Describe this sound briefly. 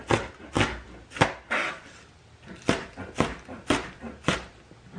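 Chef's knife slicing green onions on a plastic cutting board.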